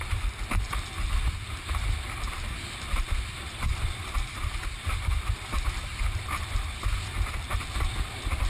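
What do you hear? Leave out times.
Wind buffeting a small action camera's microphone during windsurfing, a gusty rumble over the steady hiss of water rushing past the board. A few faint knocks come through now and then.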